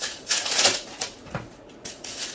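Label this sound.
card pack wrapper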